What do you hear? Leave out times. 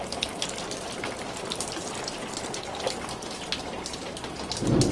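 Water leaking into a room and dripping, with many quick drips and patters.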